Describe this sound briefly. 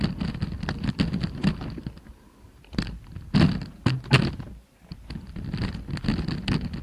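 Bicycle rolling fast down a rocky gravel trail: tyres crunching over loose stones while the bike rattles and rumbles with many rapid knocks.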